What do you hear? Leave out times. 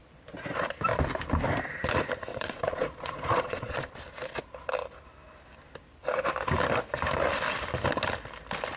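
Plastic packaging being handled and opened by hand: bursts of crinkling and rustling mixed with small clicks of hard plastic, in three main stretches with quieter pauses between.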